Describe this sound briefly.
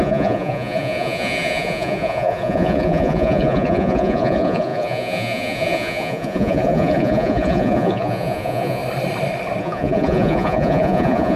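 A scuba diver breathing through a regulator, heard underwater: a hissing inhale alternates with a bubbling rumble on each exhale, about six slow breaths.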